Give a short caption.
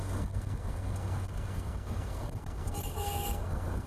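Wind buffeting and engine rumble inside an open-top Maruti Gypsy jeep driving along a paved road.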